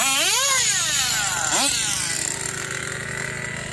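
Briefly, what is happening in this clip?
An RC drag car's motor is revved in about four short blips, its whine sweeping up in pitch and back down each time.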